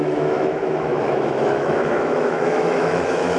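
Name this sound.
motorcycle engine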